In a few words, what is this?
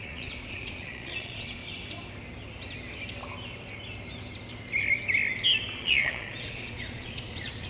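birds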